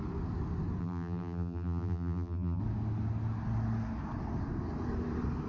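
Wind rushing over the microphone of a handlebar-mounted action camera while cycling, with a steady low hum of road traffic alongside that fades about three and a half seconds in.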